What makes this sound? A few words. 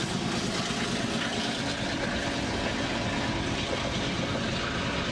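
freight train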